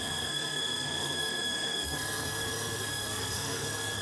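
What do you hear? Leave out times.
CMA Rapid coordinate drilling machine countersinking holes with an 18 mm solid carbide countersink under external coolant.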